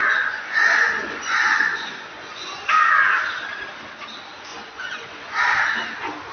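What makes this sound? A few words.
crow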